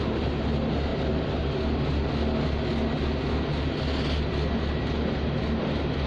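A tugboat's diesel engines running at steady speed, a constant low drone heard from inside the wheelhouse.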